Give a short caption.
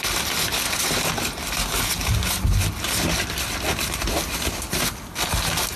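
Newspaper crinkling and rustling as it is crumpled, pressed down and tucked into place by hand, with small crackles throughout and a couple of soft thumps as it is pressed against the baseboard.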